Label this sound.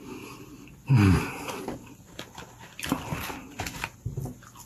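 human groan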